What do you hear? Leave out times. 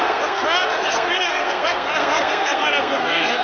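Rugby stadium crowd just after a try: a steady hubbub of many voices, with individual shouts and high calls rising and falling above it.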